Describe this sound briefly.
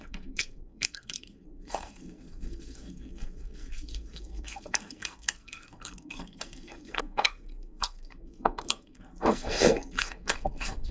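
Close-miked crunching and chewing of crispy fried chicken: many crisp bites and chews in quick succession with wet mouth sounds.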